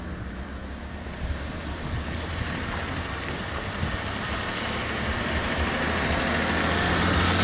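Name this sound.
car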